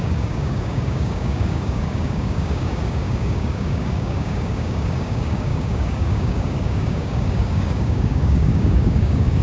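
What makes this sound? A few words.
rushing water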